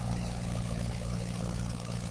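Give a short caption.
John Deere 5210 tractor's three-cylinder diesel engine running steadily at high revs under heavy load while pulling two harrows through the soil.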